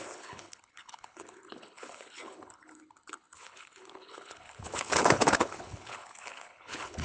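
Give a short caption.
Wet monofilament gill net being hauled in by hand and stuffed into a plastic sack: irregular rustling and crinkling of the net and sack, with water dripping and splashing off the mesh.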